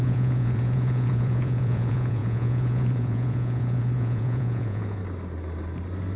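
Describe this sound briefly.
A 1020 kV brushless outrunner motor spinning the propeller of a homemade RC plane as it taxis, heard from on board: a steady motor whine whose pitch drops and rises several times as the throttle changes.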